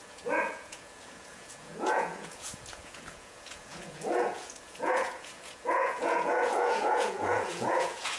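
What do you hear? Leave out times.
Repeated short animal calls, some single and some in quick runs of several, each a brief pitched yelp.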